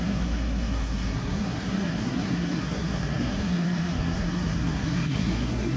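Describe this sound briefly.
2020 BMW S1000RR's inline-four running on a chassis dyno in fifth gear.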